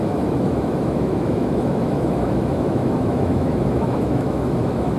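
Steady cabin rumble of an Embraer E190 jet airliner taxiing at low engine power as it turns onto the runway to line up for takeoff, heard from inside the passenger cabin.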